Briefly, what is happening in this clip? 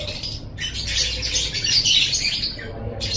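Lovebird ngekek: a long, rapid, nearly unbroken stream of high-pitched chattering.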